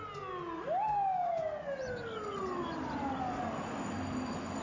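Fire truck siren: a falling tone at first, then about a second in it climbs sharply and slides slowly down in pitch over the next couple of seconds, with street traffic noise underneath.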